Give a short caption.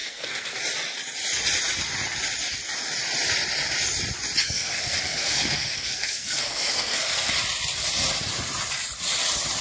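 Crushed stone being shovelled off a lorry bed by hand.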